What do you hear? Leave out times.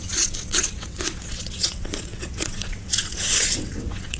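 Close-miked eating: a person chewing and biting a fried chicken wing and saucy instant noodles, with many small wet mouth clicks and several louder slurps of noodles scattered through.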